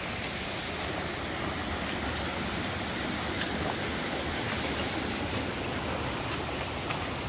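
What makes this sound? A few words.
stream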